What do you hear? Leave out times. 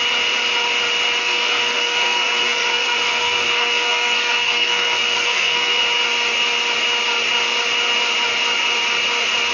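Electric countertop blender running steadily on puree, blending lemon juice as olive oil is drizzled in through the lid.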